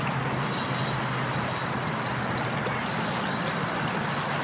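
Spinning reel being cranked while fighting a hooked fish, giving short runs of fast, fine clicking near the start and again about two seconds in, over the steady rush of river water.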